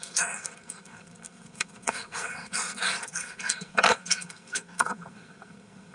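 Metal bar clamps being handled and screwed down over a rifle barrel to press it into its bedding: scattered clinks and rustling, with one sharp knock about three and a half seconds in.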